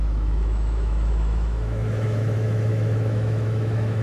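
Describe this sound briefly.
Heavy truck's diesel engine and road noise heard from inside the cab while driving.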